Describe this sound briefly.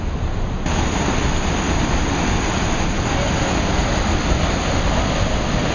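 Radovna River whitewater rushing over rapids and small waterfalls, a steady loud rush.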